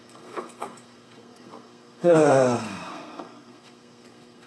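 A man's wordless sigh, one falling vocal sound about two seconds in, with a few faint clicks of metal hand tools being handled before it.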